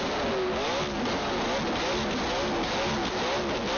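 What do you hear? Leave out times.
McLaren V8 with a straight-pipe Fi exhaust revved hard over and over.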